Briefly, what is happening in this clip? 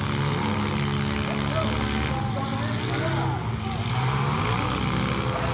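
Engines of several compact demolition-derby cars running and revving together, loud and steady, with the pitch rising and falling as they are pushed.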